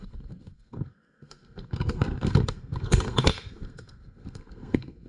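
Handling noise from a handheld camera being moved: a dense flurry of quick clicks, taps and rustles, heaviest in the middle, with a few lone clicks before and after.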